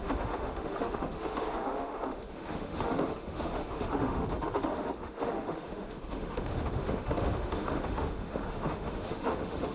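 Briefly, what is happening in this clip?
Enduro mountain bike descending a loose, dusty trail: tyres crunching over dirt and stones and the bike rattling over bumps, with wind buffeting the GoPro Hero 9's microphone in gusts of low rumble.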